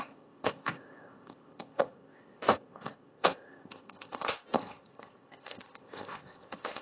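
Slime packed with foam beads being swirled and squeezed by hand, giving off irregular sharp clicks and crackling pops a little over two a second, the loudest about four and a half seconds in. It is the clicky, crunchy sound of foam-bead slime and trapped air.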